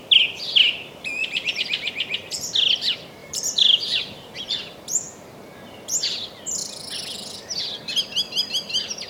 Many birds today, Zoom H6 + Rode NTG4+